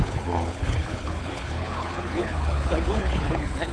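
Off-road vehicle engine running as a steady low rumble, a little louder in the second half, with faint spectator chatter over it.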